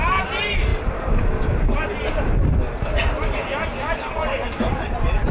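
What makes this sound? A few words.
shouting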